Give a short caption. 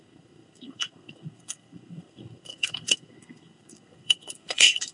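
Small metallic clicks and taps of jewellery pliers gripping and bending craft wire, scattered and irregular.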